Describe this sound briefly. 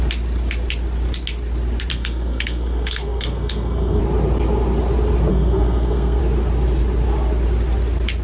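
Teeth-whitening gel pen's twist-up base clicking as it is turned to push gel onto the brush.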